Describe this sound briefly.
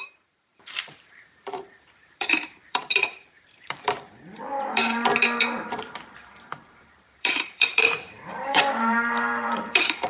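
Metal spoon clinking against glass jars and jars knocking down on a table as chopped green beans are packed in: many sharp clicks and taps throughout.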